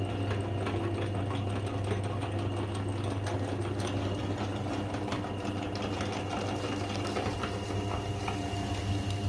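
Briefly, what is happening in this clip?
Meat grinder running steadily with a constant hum, crunching dark crumbly sweets studded with hard candy bits as they are pushed out through the grinding plate, with small scattered crackles.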